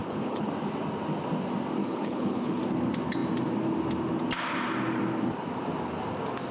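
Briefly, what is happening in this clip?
Two-roll rubber mill running steadily as red silicone compound is worked between its chrome rollers: a constant machine drone with a low hum that fades and comes back.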